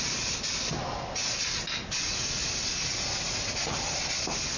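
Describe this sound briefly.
Aerosol spray-paint can spraying a steady hiss of paint onto a steel truck frame in long passes.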